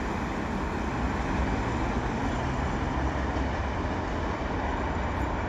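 Steady rumble of a heavy freight train's cars rolling along the rails as the end of the train moves away.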